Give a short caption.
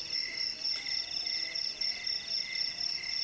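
Night chorus of crickets and other insects in the forest: a steady high trill.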